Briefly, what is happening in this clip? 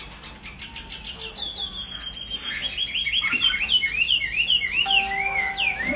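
Chinese hwamei (họa mi) singing.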